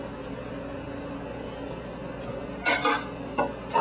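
Flour being poured quietly into a mixing bowl, then a few short knocks of the plastic container against the bowl and counter, two close together about three seconds in and another at the end as it is set down.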